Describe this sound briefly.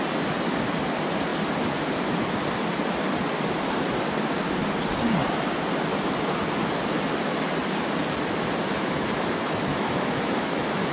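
Steady rushing of a rocky mountain trout stream, an even wash of flowing water over riffles.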